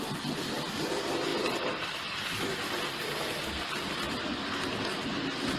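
N gauge model train running past on the track: a steady rattling hiss of small wheels on the rails and the locomotive's motor.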